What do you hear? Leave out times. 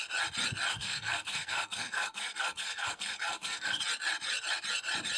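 Steel blade of a jungle survival knife being stroked fast back and forth across a flat sharpening stone, a rapid, steady scraping rhythm as the edge is sharpened.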